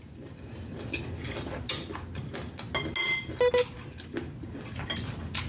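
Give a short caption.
Chopsticks clicking together and tapping against takeout bowls and plates while eating.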